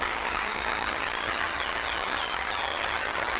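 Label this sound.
applause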